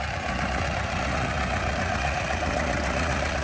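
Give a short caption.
Ursus C-355 tractor's two-cylinder diesel engine running steadily while it pulls and drives a manure spreader.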